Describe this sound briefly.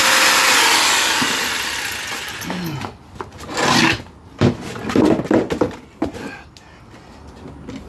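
Ryobi corded jigsaw cutting through a plastic ice chest lid.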